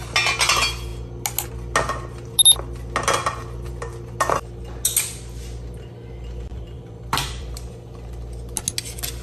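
Sparse kitchen handling sounds from cheese and a metal grater, then tortillas and metal tongs in a nonstick frying pan: short scrapes, taps and knocks, with one ringing metal clink about two and a half seconds in, over a steady low hum.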